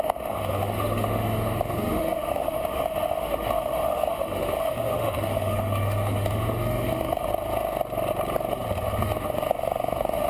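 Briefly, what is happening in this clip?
Off-road vehicle engine running and rising and falling in speed as it crawls over rock, heard close from a camera mounted on the vehicle.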